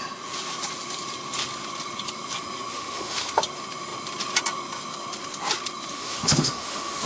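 Gas burner of a Primus Firehole camp stove burning with a steady hiss, with a few light knocks over it.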